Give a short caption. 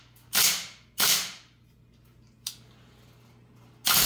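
STS K1A airsoft rifle firing single shots, each a sharp crack: a scattered few early on.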